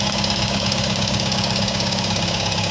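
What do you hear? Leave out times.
A 1955 Nash Metropolitan's small Austin-built four-cylinder engine idling steadily, heard at the open engine bay.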